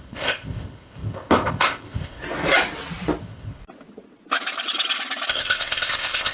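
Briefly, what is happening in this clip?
A few light knocks and taps from tools handled on the board and bench.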